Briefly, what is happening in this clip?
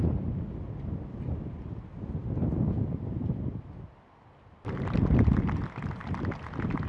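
Outdoor football match sound with wind buffeting the microphone and players' shouting voices.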